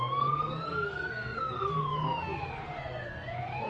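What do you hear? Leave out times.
Tatra 815 fire engine's siren wailing. It starts suddenly.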